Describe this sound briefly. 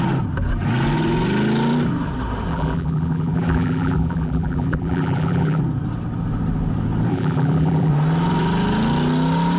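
Demolition derby car's engine, exhausting through open stacks in the hood, loud from inside the stripped cab.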